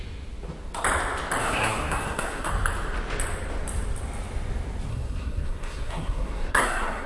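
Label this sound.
table tennis ball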